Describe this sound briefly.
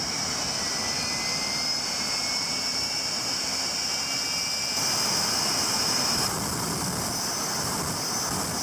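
Rolls-Royce Viper 535 turbojet spooling up.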